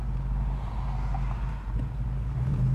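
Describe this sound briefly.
A 502 cubic-inch big-block V8 crate engine running, heard from inside the car's cabin.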